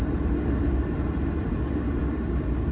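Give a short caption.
Boeing 737-900ER cabin noise on the landing rollout.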